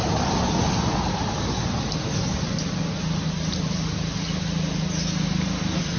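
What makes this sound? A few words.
vehicle engine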